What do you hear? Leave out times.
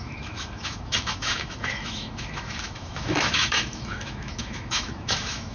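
A long-handled brush knocking and scraping against a wooden shed with a felt roof: scattered sharp knocks.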